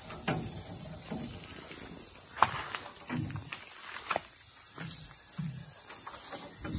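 Steady, high-pitched chirring of crickets or similar insects, with a few faint clicks, the sharpest about two seconds in.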